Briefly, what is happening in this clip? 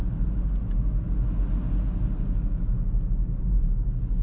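Cabin noise of a 2017 BMW 116d on the move: its 1.5-litre three-cylinder turbodiesel running under steady load, with tyre and road rumble, as a constant low hum.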